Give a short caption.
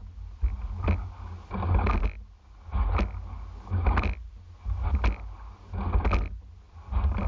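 An eight-oared rowing shell under way, heard from the rigger.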